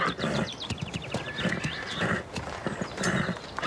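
A horse whinnying, the call falling away in a quavering trill, then hooves clopping steadily at a walk, about two steps a second. A second whinny starts near the end.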